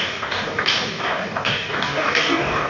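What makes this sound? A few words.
table tennis ball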